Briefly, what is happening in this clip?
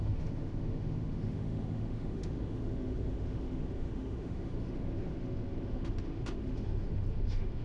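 Road traffic heard from a vehicle moving along with it: a steady low rumble of engines and tyres.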